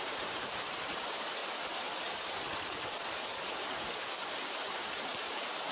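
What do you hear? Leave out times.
Mountain river rushing over boulders through shallow rapids: a steady, even rush of water.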